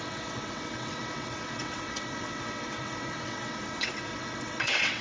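A hand tool working the screws that fix the base of a soap stamping machine's metal mold: a few faint clicks over a steady hum, then a short, louder metal clatter about four and a half seconds in.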